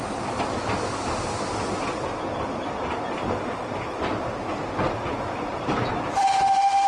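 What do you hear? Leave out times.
Narrow-gauge passenger carriage running behind a steam locomotive: a steady rumble with rail-joint clickety-clack.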